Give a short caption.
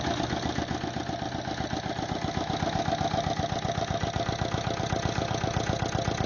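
Lister LT1 single-cylinder air-cooled diesel stationary engine running steadily with an even, rapid beat. The owner says its tappets need adjusting.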